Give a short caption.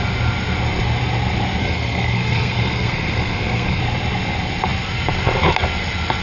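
Boeing B-29 Superfortress's four Wright R-3350 radial engines running steadily, heard from inside the aircraft as a low drone.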